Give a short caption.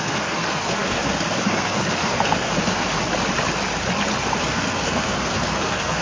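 Steady rushing of flowing water, even and unbroken, with no distinct splashes or other events.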